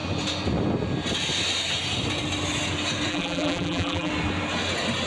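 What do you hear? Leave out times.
JCB NXT tracked excavator's diesel engine running under load with a steady hydraulic whine that drops out and comes back a few times, over the rapid clatter of its steel tracks as it drives itself onto a low-bed trailer.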